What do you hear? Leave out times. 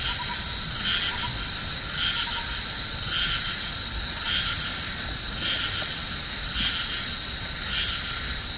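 Chorus of wild insects: a steady high-pitched drone.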